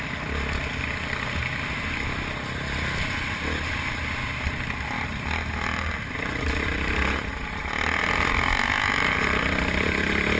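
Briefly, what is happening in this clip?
Single-cylinder dual-sport motorcycle engine running under load as the bike climbs a rocky dirt trail, heard through a helmet camera.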